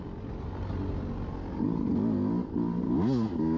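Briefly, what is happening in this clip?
Beta RR 200 two-stroke enduro motorcycle engine being ridden hard, revving up and down over and over as the throttle is opened and closed and gears change. A few sharp knocks and some clatter from the bike come through along the way.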